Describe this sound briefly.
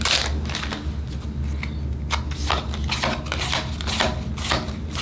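Digimon trading cards being flipped through one at a time from a just-opened booster pack, each card slid off the front of the stack to the back with a short crisp snap.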